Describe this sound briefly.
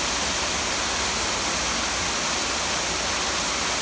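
Steady, even hiss of falling water: a small garden waterfall splashing over rocks, with rain falling.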